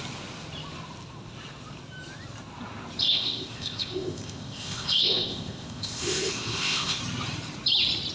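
A bird chirps three times, short high calls a couple of seconds apart, over faint outdoor background noise.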